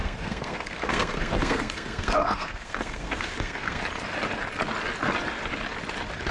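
Mountain bike riding over a rocky dirt trail: a steady rough crunch of tyres on rock and gravel, broken by frequent sharp knocks and rattles as the bike hits rocks.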